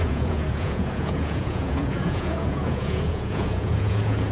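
Motorboat under way: its engine makes a steady low drone, with wind buffeting the microphone and water rushing past the hull.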